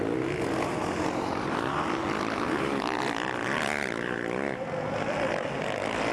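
Motocross bike engines revving hard on the track, the pitch rising and falling with throttle and gear changes, loudest as a bike passes close about halfway through.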